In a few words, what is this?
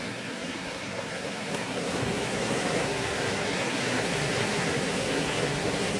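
ocean waves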